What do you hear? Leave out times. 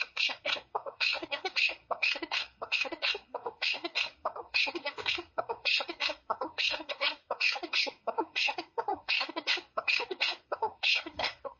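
Chukar partridge calling.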